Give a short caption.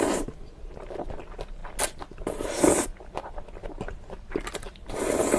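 Close-miked eating of jjajangmyeon, black bean sauce noodles.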